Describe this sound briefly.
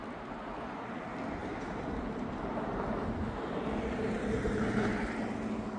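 Road traffic: cars passing by on a city street, growing louder as each goes past, with the loudest pass late on.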